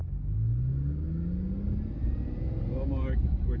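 The mid-mounted 5.2-litre V12 of a 1989 Lamborghini Countach 25th Anniversary accelerating, heard from inside the cabin. Its note rises steadily in pitch for about two seconds over a steady low rumble.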